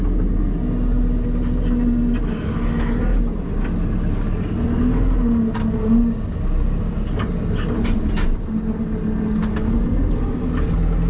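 Diesel engine of a farm machine running steadily at a low, even speed, its pitch wavering slightly, with scattered sharp clicks and knocks from the machine.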